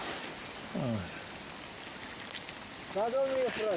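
A man's voice, a brief falling murmur about a second in and a spoken word near the end, over a steady faint hiss, with one sharp click about two and a half seconds in.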